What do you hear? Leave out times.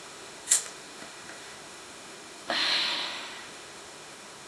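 A woman's breathing close to the microphone.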